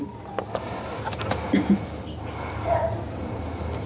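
Crickets chirring in a steady, high-pitched drone, with a few light clicks over it.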